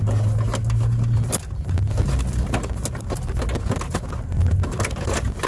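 Audio cables being pulled through a car dashboard, with repeated small plastic clicks and scrapes of wire against trim. A steady low hum underneath stops about one and a half seconds in.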